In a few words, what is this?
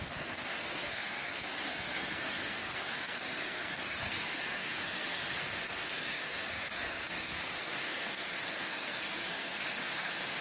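rain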